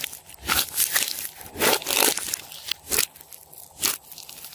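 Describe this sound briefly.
Soft, foamy slime squeezed and kneaded by hand in a glass bowl, giving an irregular run of sticky crackles and pops.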